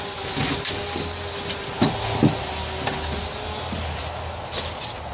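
A few light knocks and clunks, spread over several seconds, as a snowmobile's three-cylinder engine is lifted out and set down on a board of OSB, over a faint low hum.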